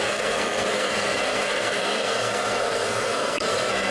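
Hand-held hair dryer running steadily, blowing hot air on a strip of clear plastic film to heat it so that it stretches.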